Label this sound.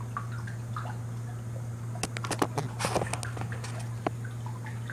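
aquarium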